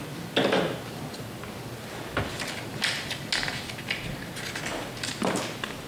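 Sheets of paper handled on a tabletop: a rustle with a knock about half a second in, then several sharp clicks and taps spread over the rest.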